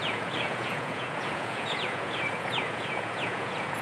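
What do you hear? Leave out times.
A stream running over rocks, a steady rushing of water, with a bird calling in three spells of quick repeated chirps.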